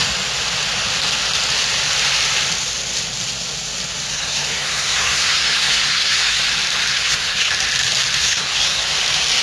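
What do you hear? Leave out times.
Model trains running on the layout: a steady hissing whirr of small motors and wheels on the track.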